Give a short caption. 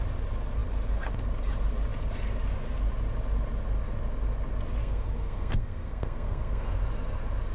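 Steady low rumble of the 1997 Land Rover Defender's engine idling, heard from inside its rear cab. Scattered clicks and scrapes of equipment being handled sit over it.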